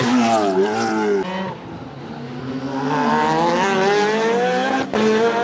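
Lotus Exige race car's engine revving hard on track. The pitch falls off about half a second in, then climbs steadily again, with a short break near the end as it changes gear and pulls on.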